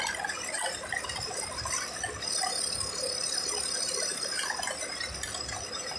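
Car interior while driving: a low road and engine rumble, with scattered light rattles and clicks from the cabin.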